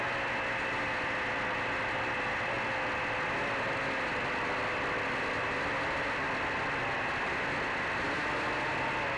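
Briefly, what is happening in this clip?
H-frame quadcopter's four DT750 brushless motors spinning 11x4.7 propellers in flight, a loud, steady drone heard right next to the motors on the quad's own camera, its pitch wavering slightly up and down.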